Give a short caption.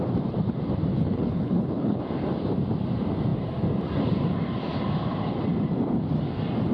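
Jet engines of an easyJet Airbus A319 airliner running steadily as it moves along the runway, a continuous rumble with a faint whine above it.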